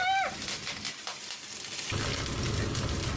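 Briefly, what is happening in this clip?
Sliced sausage sizzling and crackling in oil in a non-stick frying pan.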